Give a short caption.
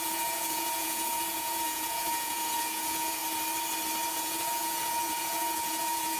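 Horizontal band sawmill cutting lengthwise through a large log: a steady saw whine of several held tones over a hiss.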